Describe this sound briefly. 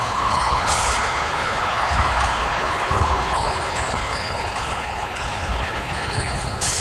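Volleyballs smacking and bouncing on a hardwood gym floor in a series of sharp hits, with short high squeaks and voices echoing around the large hall.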